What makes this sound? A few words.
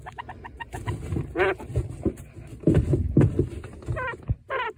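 quail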